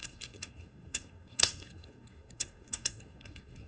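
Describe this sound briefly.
Plastic clicks and snaps of a small transforming ambulance robot toy as its jointed parts are folded and swivelled by hand. The clicks come irregularly.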